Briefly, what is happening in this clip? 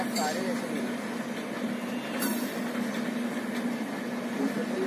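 Humsafar Express LHB passenger coaches rolling past at departure speed: a steady rumble of wheels on rail, with a few sharp clicks as wheels cross rail joints.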